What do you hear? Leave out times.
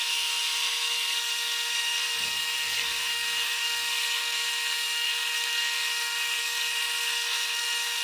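Wood lathe running with a steady whine over a hiss while a turned wooden vessel is sanded.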